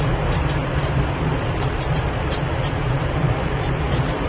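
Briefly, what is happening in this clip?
Crickets trilling steadily at a high pitch, over a low, even background hum.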